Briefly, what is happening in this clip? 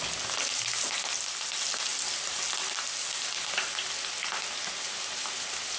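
Cornflour-and-curd-coated soya chunks deep-frying in hot oil: a steady sizzle full of fine crackles, with fresh chunks being dropped in one by one.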